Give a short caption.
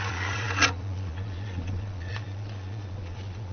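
Pencil scratching along a pine board as a line is drawn, in two stretches, with sharp knocks and clinks as the wood and a steel rule are handled.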